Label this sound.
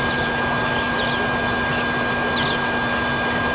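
chick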